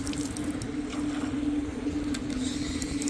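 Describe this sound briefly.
A steady low motor hum, with a few brief splashes from a hooked largemouth bass thrashing at the surface.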